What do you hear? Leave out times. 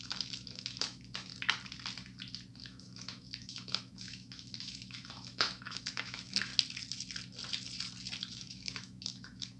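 Wet, crackling squish of a bar of soap being rubbed between lathered hands, with many small clicks from the thick foam.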